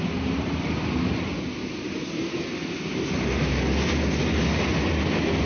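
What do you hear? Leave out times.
Berlin U-Bahn train at the platform: a steady warning tone sounds while the doors are open.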